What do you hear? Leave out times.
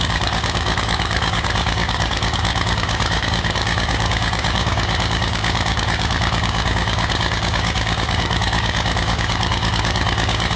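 First-generation Dodge Ram's Cummins 5.9-litre inline-six turbodiesel idling steadily and low, around 425 rpm, heard at the tailpipe. It is a cold idle minutes after a start at about −6 °F with the engine not plugged in.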